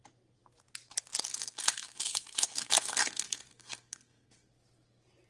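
Upper Deck Metal Universe hockey card pack wrapper crinkling as it is torn open: a dense crackle starting about half a second in and lasting some three seconds, after a few light clicks of cards being handled.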